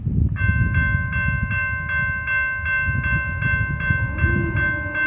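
Railroad grade-crossing warning bell starting to ring about half a second in, striking evenly about two and a half times a second: the crossing has activated for an approaching train.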